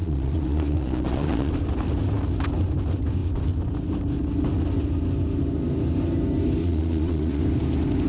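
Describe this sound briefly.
Boat motor running steadily at constant speed, a loud, even drone with no change in pitch.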